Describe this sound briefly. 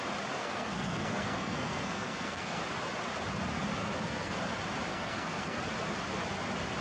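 Heavy rain falling steadily as an even hiss, with a low rumble that swells and fades a few times.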